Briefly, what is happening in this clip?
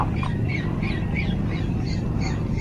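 Steady low outdoor rush of wind and water at the shoreline.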